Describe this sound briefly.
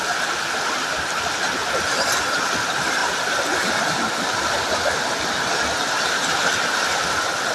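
Fast river water rushing steadily over rocks.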